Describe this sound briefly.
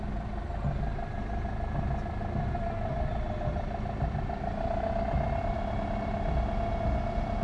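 Engine of a 1977 VW LT 31 fire-service vehicle running at walking pace, heard from inside its cab.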